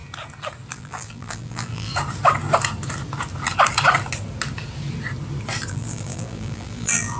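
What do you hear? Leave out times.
Spoon scraping and pressing thin serabi batter through a sieve into a bowl, a run of small scrapes and clicks.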